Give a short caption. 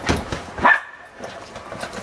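West Highland white terriers barking and yipping in short, sharp calls while playing with a ball.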